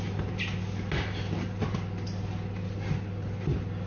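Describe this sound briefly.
Risen bread dough being knocked back and kneaded by hand on a kitchen worktop: a handful of soft, irregular thumps as the dough is pushed and rolled.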